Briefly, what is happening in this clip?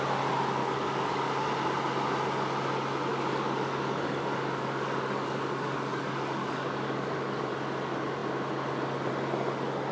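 Helicopter in flight heard from inside the cabin: steady engine and rotor noise, a constant low hum under an even hiss.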